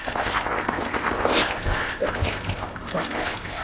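Water noises from a canoe being paddled: paddle dips with trickling and dripping water, uneven and with no set rhythm.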